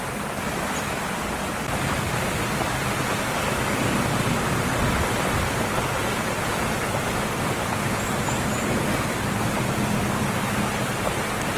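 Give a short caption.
Steady rushing outdoor background noise with a low rumble underneath.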